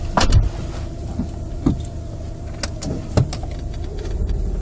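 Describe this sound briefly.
Car engine running, heard from inside the cabin.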